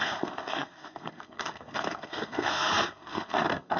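Hands handling and opening a nylon zippered PowerSpec cable pouch: irregular rustling and scraping of fabric and plastic, with a longer rasp about three seconds in.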